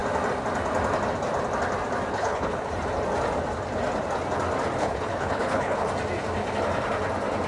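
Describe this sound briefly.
Mine-train roller coaster running on its steel track: a steady, even rumble of wheels on rail with a faint rapid clatter.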